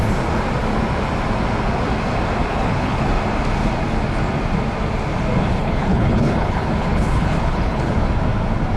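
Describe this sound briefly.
Duewag/Kiepe B80D Stadtbahn light-rail car running along the track, heard from aboard.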